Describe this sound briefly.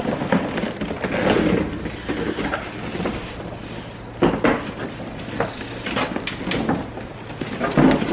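Hard-shell carry-on suitcase being opened and handled: scattered knocks and clicks of the shell halves and hardware as the case is unzipped and swung open.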